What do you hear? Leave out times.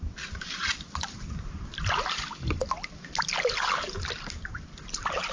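Kayak paddle strokes in still, shallow water.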